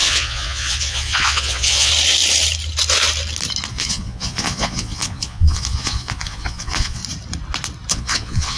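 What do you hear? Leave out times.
Dry fallen leaves and twigs rustling and crackling as a small fire catches in them.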